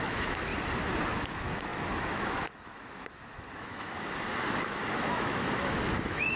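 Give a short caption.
Sea surf breaking and washing around rocks.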